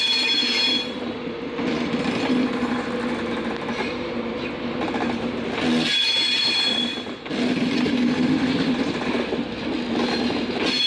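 LNER InterCity 225 train, Mark 4 coaches hauled by a Class 91 electric locomotive, departing at moderate speed with a steady rumble of wheels on the rails. Three brief high flange squeals come about five seconds apart.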